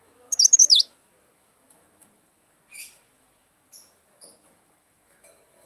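Caged cikrak daun, a small songbird, giving a quick loud run of high, falling notes about half a second in, then a few short single chirps spaced about a second apart.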